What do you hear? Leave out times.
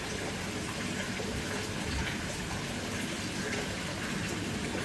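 Steady hiss of falling water, even and unbroken throughout.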